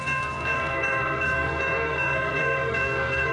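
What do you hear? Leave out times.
An approaching Sounder commuter train sounds its horn in a series of blasts for the grade crossing, the last two long. Underneath are the crossing bell ringing steadily and a low train rumble that grows as it nears.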